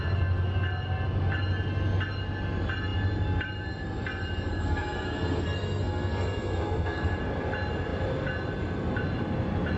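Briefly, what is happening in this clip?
Amtrak passenger train approaching and running past, a continuous loud rush of wheels on rail as the coaches go by.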